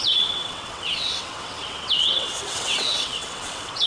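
A bird calling over and over, about once a second, each call a quick falling sweep that settles into a short held whistle, over a faint outdoor hiss.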